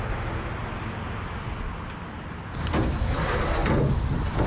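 Wind and rain noise rumbling on the microphone. About two and a half seconds in, a few louder scraping surges as a loading ramp is slid out of the car-hauler trailer.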